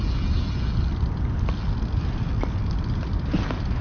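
Folding bike ridden along a paved path: a steady low rumble of wind on the microphone and tyres on the pavement, with a few light clicks.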